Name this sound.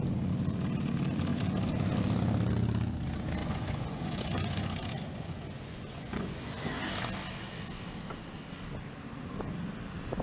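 motorcycle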